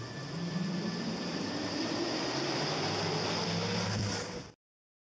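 A car driving past, its rushing road noise growing louder to a peak and then cutting off abruptly about four and a half seconds in.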